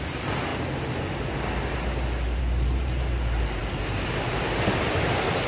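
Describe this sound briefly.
A van ploughing through deep floodwater at a ford, its bow wave rushing and splashing, with its engine running low underneath.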